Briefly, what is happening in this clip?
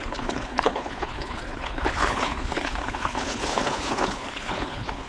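Orbea Wild FS mountain bike rolling over a rocky gravel trail: tyres crunching on loose stones, with scattered clicks and rattles from the bike and wind rumbling on the microphone.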